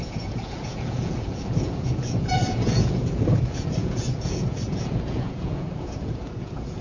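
Steady low engine and road rumble of a vehicle driving slowly over a rough dirt street, with one short horn beep about two and a half seconds in.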